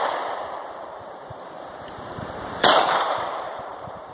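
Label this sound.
pistol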